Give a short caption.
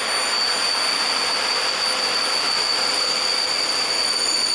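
PKP Intercity EP07 electric locomotive and its passenger coaches pulling into the station, the rolling noise growing steadily louder.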